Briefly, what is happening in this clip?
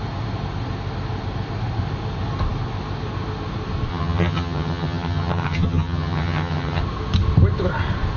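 Steady rushing airflow of a solder fume-extractor fan running throughout.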